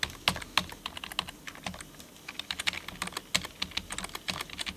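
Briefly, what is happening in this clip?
Typing on a computer keyboard: an irregular run of key clicks with short pauses, as lines of code are commented out.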